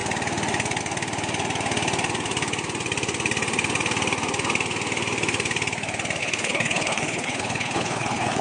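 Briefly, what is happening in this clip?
Small engine running steadily and loudly, without letting up.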